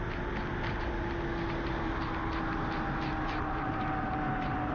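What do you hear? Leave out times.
Wind buffeting the camera microphone on a moving Ryvid Anthem electric motorcycle, a heavy steady rumble. Over it the electric motor's faint whine glides slowly down in pitch as the bike slows.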